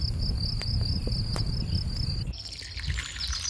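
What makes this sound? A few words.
birds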